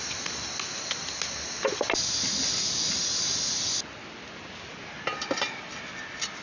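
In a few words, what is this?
insects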